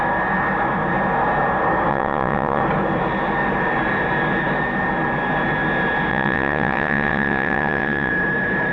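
Jet engine running at full power: a steady high whine over a continuous rushing roar, with no change in pitch or loudness.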